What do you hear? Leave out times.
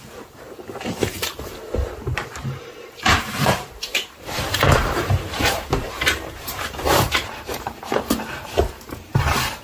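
Hands kneading a large batch of stiff flour-and-water dough in a plastic bowl: irregular thumps and rubbing as the dough is pressed, folded and pushed against the bowl.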